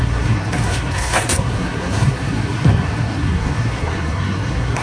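A pot of water with meat and vegetables at a rolling boil: a steady, low bubbling rumble. A few light clicks come through about a second in, and a sharper knock about three seconds in.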